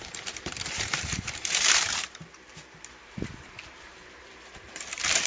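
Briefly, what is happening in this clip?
Tissue paper rustling and crinkling in several bursts as sneakers are handled and lifted out of their shoebox, with soft knocks of the shoes and box in between.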